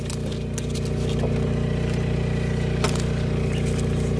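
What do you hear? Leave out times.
A vehicle engine idling steadily.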